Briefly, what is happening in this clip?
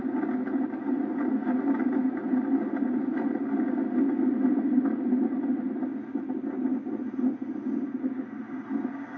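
A car at speed: engine running steadily with wind and road noise rushing past a camera mounted on the outside of the car.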